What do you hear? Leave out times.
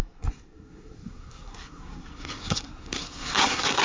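Cardboard box of a vintage blinking Christmas tree being handled.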